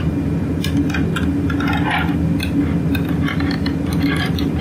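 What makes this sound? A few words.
magnetic balls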